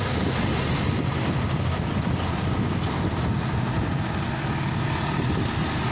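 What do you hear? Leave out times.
Mixed hill-road traffic: heavy diesel trucks running.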